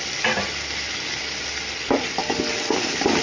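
Chopped tomato and onions sizzling in hot oil in a large aluminium pot. From about halfway through, a wooden spatula knocks and scrapes against the pot in quick irregular clicks as the mixture is stirred.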